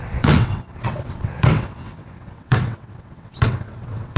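A basketball being dribbled: five bounces about a second apart, the first two the loudest.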